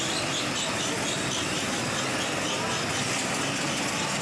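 Small go-kart engines running steadily, karts idling in the pit line while others drive around the track.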